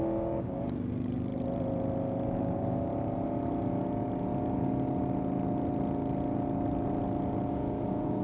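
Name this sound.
motorcycle engine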